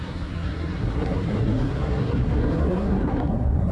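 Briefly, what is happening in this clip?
Road and wind noise from a moving car, a dense low rumble.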